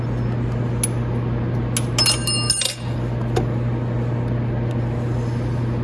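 A few light metal clicks, then a quick cluster of clinks with a short bright ring about two to two and a half seconds in: a hex key and loosened brake caliper bolts knocking against the caliper and its mount. A steady low hum runs underneath.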